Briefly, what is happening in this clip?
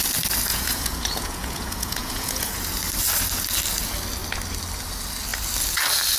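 Chicken pieces frying in hot oil in a skillet.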